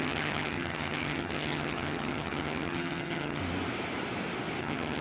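A fast-flowing river rushing over shallow rapids makes a steady, even hiss. About three seconds in, a brief low hum rises slightly above it.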